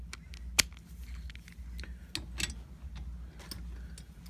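Irregular sharp metallic clicks and taps from a ratchet wrench and socket being handled and worked, with one louder click about half a second in.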